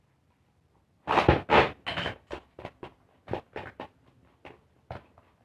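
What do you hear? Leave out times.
Homemade cardboard battle tops (Beyblades) clashing as they spin.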